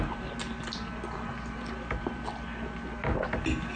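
Close-up mouth sounds of eating spaghetti: a short slurp of noodles at the start, then quiet chewing with a few wet smacks and clicks about three seconds in.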